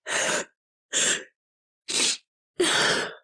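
A woman crying in sharp, breathy gasps: five of them, about one every three-quarters of a second, the last one longer.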